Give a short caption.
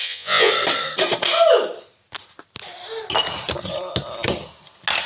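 Dry cereal puffs poured from a container into a bowl.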